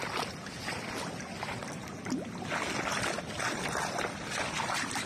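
Footsteps in sandals splashing through shallow water and wet mud on a concrete road: an irregular run of wet steps, busier in the second half.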